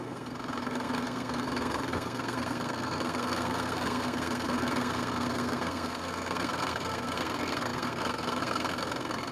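Drill press running an end mill through a light milling pass in a small metal latch part: a steady motor hum under a continuous harsh cutting noise.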